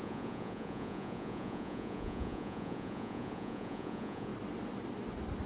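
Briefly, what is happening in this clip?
An insect trilling.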